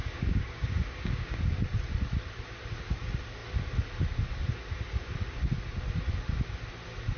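Wind buffeting the microphone: an uneven low rumble of gusts over a steady hiss.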